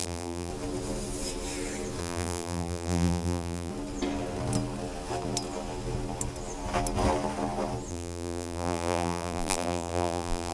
quarry, Marušići, Croatia - void voices - stony chambers of exploitation - borehole
air, wind, sand and tiny stones, broken reflector, leaves, flies, birds, breath and ... voices of a borehole